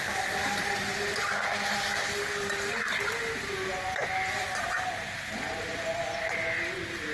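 Slotted steel spatula stirring and scraping prawn and ridge gourd curry in a steel kadai, the curry sizzling low underneath. Several sharp clinks of the spatula against the pan, the loudest about four and seven seconds in.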